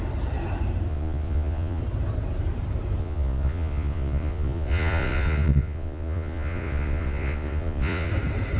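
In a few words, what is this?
water tap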